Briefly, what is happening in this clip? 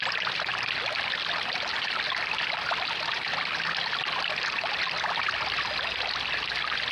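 Backyard pond water feature: a small waterfall spilling from an upper basin into the pond and a fountain splashing, a steady trickle with a fine patter of droplets.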